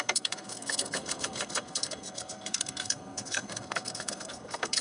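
Socket ratchet clicking in quick runs as the clutch pressure plate bolts are run down and snugged against the flywheel, with a short pause about three seconds in.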